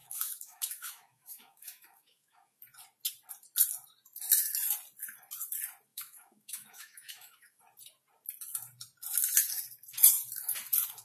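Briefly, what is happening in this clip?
Caramel popcorn being crunched and chewed close to the microphone, in runs of quick, crisp bites separated by short pauses.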